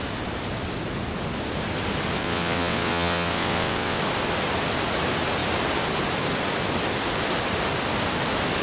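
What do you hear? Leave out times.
River waterfall and whitewater rapids rushing over rocks: a loud, steady rush of water whose loudness steps up and down several times.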